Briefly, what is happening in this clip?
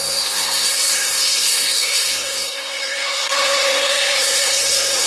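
A few light taps.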